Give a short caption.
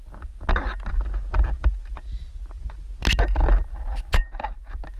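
Handling knocks, clatters and scrapes, with water splashing, around a small RC fishing boat, over a steady low rumble.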